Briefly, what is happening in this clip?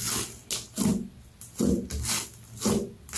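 Thick slime being kneaded, folded and stretched by hand on a stone countertop. It gives a dense, irregular run of crackles, snaps and tearing sounds as it pulls apart and its trapped air pops.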